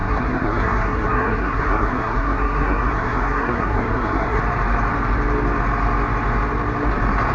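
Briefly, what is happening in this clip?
Zetor Proxima 65 tractor's diesel engine running while working with a cultivator.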